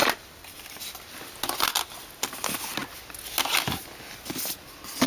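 Makeup palettes and compacts being handled among plastic storage drawers: a quick cluster of sharp clicks and knocks at the start, then single clicks and taps every second or so.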